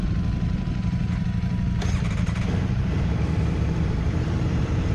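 Motorcycle engine idling steadily, with a short click about two seconds in.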